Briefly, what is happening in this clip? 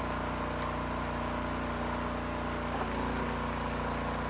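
Engine running steadily at constant speed while driving a log splitter during firewood splitting.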